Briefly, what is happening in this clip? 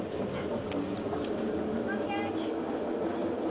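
Bombardier Innovia Metro Mark I people-mover car running along an elevated guideway, heard from inside the car as steady rolling and running noise.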